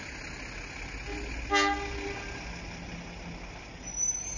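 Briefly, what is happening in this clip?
Diesel locomotive engine running as it hauls a train slowly through a yard, a low drone that swells and eases several times.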